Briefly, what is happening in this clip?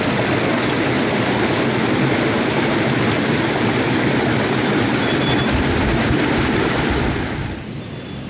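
A shallow mountain stream running over rocks, a steady rush of water.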